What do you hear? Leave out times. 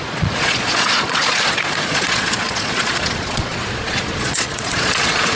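Small wood fire of dry sticks crackling, with irregular sharp pops.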